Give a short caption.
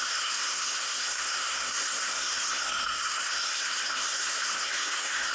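Drill spinning a wet diamond hole saw, grinding into porcelain tile through a wooden guide block: a steady grinding whir that starts abruptly and runs without a break.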